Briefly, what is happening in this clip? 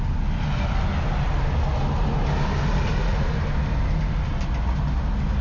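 Outdoor ambience on a rainy day.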